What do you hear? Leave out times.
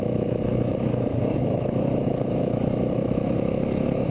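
Yamaha dirt bike's engine running at a steady, moderate speed while riding a dirt track, heard close up from the bike itself.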